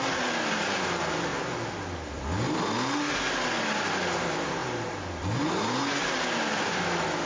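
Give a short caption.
BMW M340i's B58 3.0-litre turbocharged inline-six, breathing through a Fi Exhaust valvetronic cat-back, revved repeatedly while standing still: about eleven quick blips, each rising and falling back.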